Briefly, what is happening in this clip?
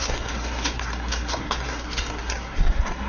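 Chewing a mouthful of lettuce salad: irregular crisp crunches and wet clicks.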